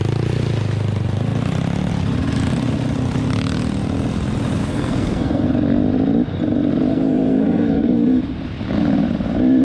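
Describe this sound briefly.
Off-road trail motorcycle engine running under load, revving up and down with the throttle, with several brief drops in revs along the way.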